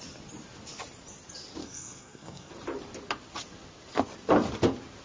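Irregular knocks and taps, the loudest a short cluster about four seconds in, with a run of high, quick, falling bird chirps about one and a half seconds in.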